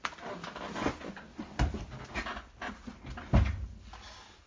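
Handling noise from a phone being carried and turned: a run of knocks and rustling, with two louder thumps about one and a half and three and a half seconds in.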